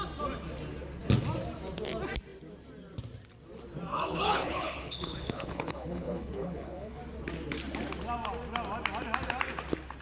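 A football kicked on an artificial-turf pitch, a sharp thud about one and a half seconds in, with players calling and shouting across the pitch.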